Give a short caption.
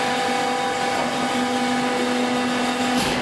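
Electric drives of a drop-bottom heat-treatment furnace running as the bottom door opens and the load carrier lowers: a steady mechanical hum.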